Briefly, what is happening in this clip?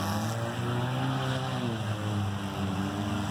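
Demolition derby car engines revving hard, several at once, their pitch repeatedly climbing, holding and dropping as the cars push and ram one another.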